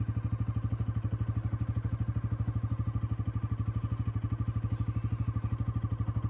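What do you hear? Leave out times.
Motorcycle engine running steadily while riding, its low note holding even with no revving.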